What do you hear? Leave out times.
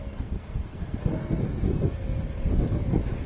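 Wind buffeting the phone's microphone in gusts.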